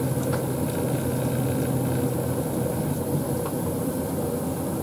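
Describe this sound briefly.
A steady low mechanical hum, even in level throughout.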